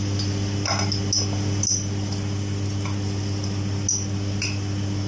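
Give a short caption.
Sliced onions frying in hot oil in a stainless steel saucepan.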